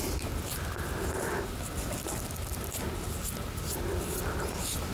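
Unretted flax straw being pinched and rubbed between the fingers, giving soft rustling and a few scattered small crackles and snaps as the woody shive breaks up around the fiber.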